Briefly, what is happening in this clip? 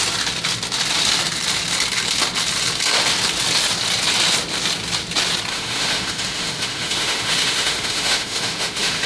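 Food frying in a hot pan for karaage fried rice: a steady crackling sizzle.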